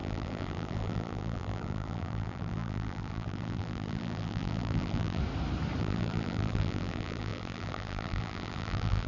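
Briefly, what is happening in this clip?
Ocean surf breaking against large rocks and washing up over a pebble beach.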